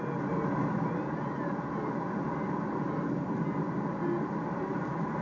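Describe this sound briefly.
Steady rush of air in a Duo Discus glider's cockpit under aerotow, with the tow plane's engine droning ahead. A faint variometer tone slides slowly up and down over it.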